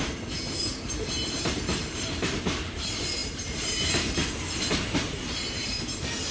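Container wagons of a freight train rolling past: a steady rumble broken by an irregular run of wheel clacks over the rail joints, with a faint thin wheel squeal above it.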